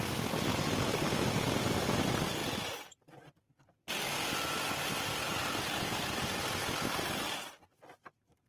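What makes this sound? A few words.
jigsaw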